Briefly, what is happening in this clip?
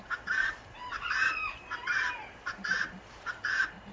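Farm fowl calling.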